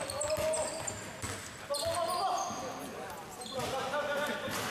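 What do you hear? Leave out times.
Indoor basketball play in a large hall: the ball bouncing on the hardwood court, sneakers squeaking, and players calling out to each other.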